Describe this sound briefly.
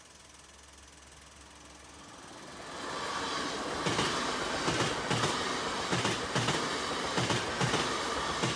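A bi-mode LNER Class 800 Azuma train on diesel power approaching and passing over the level crossing, its wheels clattering rhythmically over the rail joints.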